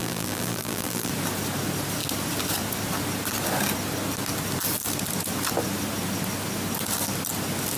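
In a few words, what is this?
paper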